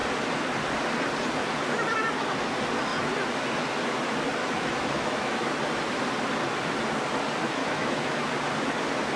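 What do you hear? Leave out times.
Steady rushing of a creek spilling over a small rocky fall.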